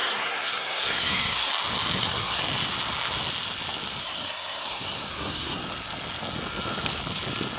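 A car moving along a road, heard from the vehicle: a steady hiss of tyre and wind noise, with a single short click about six and a half seconds in.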